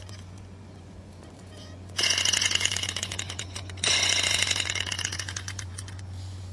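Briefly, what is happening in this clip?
Small model hot-air (Stirling) engine being flicked over by hand.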